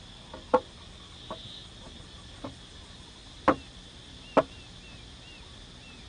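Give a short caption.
Wood knocking and clattering as the heavy planks of a hand-built wooden lever press for squeezing sugarcane are handled and fitted together.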